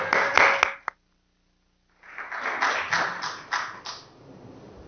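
Audience clapping: a few loud, sharp claps in the first second, then after a brief silence a round of scattered applause that dies away about four seconds in.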